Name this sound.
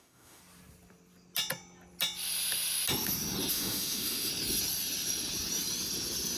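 camping stove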